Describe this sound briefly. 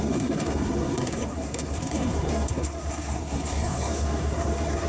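Norfolk Southern freight train rolling by, its covered hopper cars rumbling on the rails and its diesel locomotive running, in a steady mix with brief dips in loudness.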